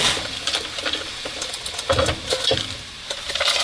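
Snow shovelled onto a hot wood stove and its pot hissing and sizzling as it melts, dying away about half a second in. Scattered faint clicks and ticks follow.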